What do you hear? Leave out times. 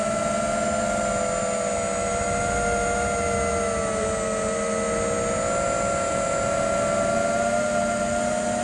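FPV quadcopter's brushless motors and propellers whining, picked up by the drone's onboard DJI Air Unit recorder.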